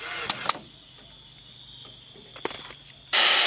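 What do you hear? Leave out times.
Cordless drill driving screws into bamboo in several short bursts that spin up and stop.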